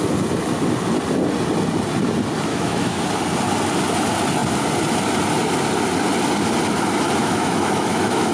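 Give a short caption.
Steady rush of flowing river water spilling over a small weir.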